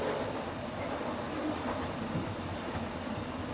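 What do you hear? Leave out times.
Train running, heard from inside the passenger car.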